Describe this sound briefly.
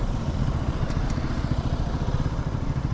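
Motorcycle engine running under the rider with wind buffeting the microphone, its pitch rising and falling as the bike slows and picks up again.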